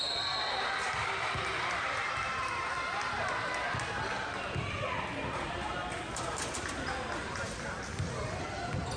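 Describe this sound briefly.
Basketball game play in a gym: a ball bouncing on the hardwood floor again and again, with voices of players and spectators echoing in the hall. A few short high-pitched tones sound at intervals.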